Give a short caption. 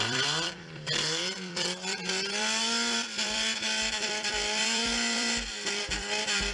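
A Citroën AX's four-cylinder engine being revved hard.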